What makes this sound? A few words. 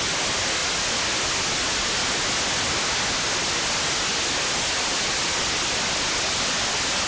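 static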